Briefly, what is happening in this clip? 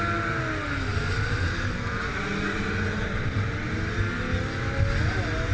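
Sportbike engine revving hard with squealing tyres: a deep rumble under many overlapping rising and falling engine notes.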